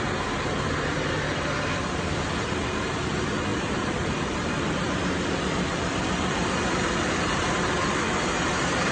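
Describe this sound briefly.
Ship's engine-room machinery running: Yanmar diesel engine sets and auxiliaries giving a steady, unbroken mechanical drone.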